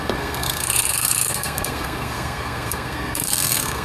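Hand-held tape runner drawn along the edge of a paper card piece, its spool giving a fast ratcheting click-whir as it lays down adhesive. Two short strokes, about a second in and again near the end.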